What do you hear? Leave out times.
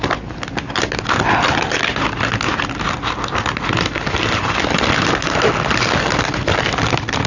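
Clear plastic cellophane packaging crinkling as it is handled, with many quick, irregular crackles.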